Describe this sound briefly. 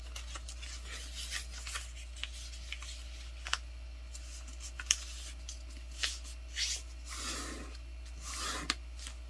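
A sheet of printer paper being folded and creased by hand: scattered soft rustles and short, sharp ticks as fingers press and slide along the folds. A steady low hum sits underneath.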